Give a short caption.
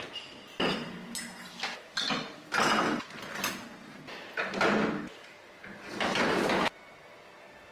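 Dishes, mugs and cutlery clinking and the dishwasher's wire racks rattling as the racks are loaded and handled.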